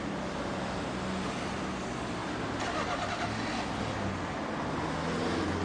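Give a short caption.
Road traffic with engine noise.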